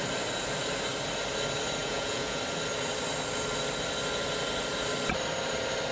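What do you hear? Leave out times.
Metal lathe running while a CBN insert turns the shank of a sintered tungsten carbide end mill in light 0.1 mm diameter passes. It makes a steady hiss with a whine on several held tones, shifting slightly a few times, with a few faint clicks.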